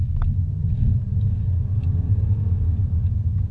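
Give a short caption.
Car driving on a paved highway, heard from inside the cabin: a loud, steady low rumble of engine and road noise.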